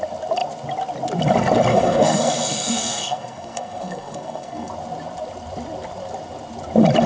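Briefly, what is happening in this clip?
Scuba breathing heard underwater.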